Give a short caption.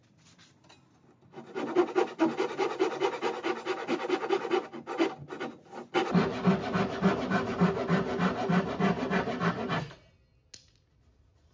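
Hand rasp shaping a sapele keel strip on a wooden hull.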